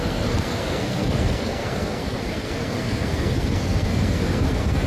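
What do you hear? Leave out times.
Small waves washing in over a sandy shore: a steady rush of surf, with wind on the microphone.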